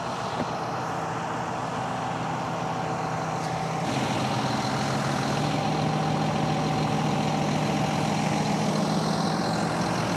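Tractor diesel engine running steadily, with a steady higher whine over it; it gets a little louder and deeper-toned about three and a half seconds in.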